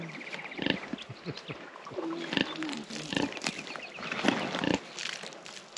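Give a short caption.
Kune kune pig giving a few low grunts, with scattered clicks and rustles around it.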